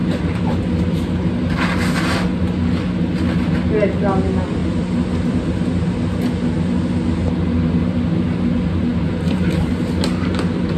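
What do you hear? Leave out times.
Two dogs eating dry kibble from plates, with faint scattered crunches and clicks over a steady low hum.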